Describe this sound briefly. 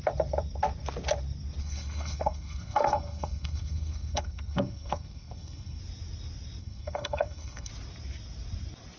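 Scattered clicks and knocks of wiring-harness connectors being pushed onto an engine ECM and tightened with a hand driver.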